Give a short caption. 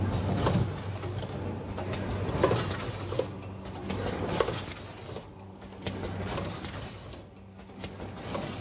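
Rotary pouch packing machine for protein powder running, with a steady low hum.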